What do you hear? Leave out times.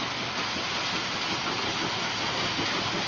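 Stone-crushing plant running, its jaw crusher and belt conveyors making a loud, steady din of machinery noise.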